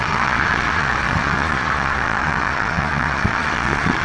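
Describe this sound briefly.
Distant fireworks going off across a city: scattered low booms and pops at irregular intervals, over a steady wash of noise.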